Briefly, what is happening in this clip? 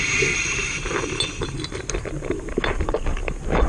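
Heard underwater.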